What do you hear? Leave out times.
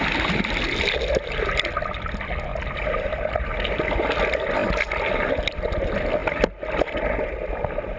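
Seawater rushing and gurgling over an underwater camera as it moves among swimming dolphins.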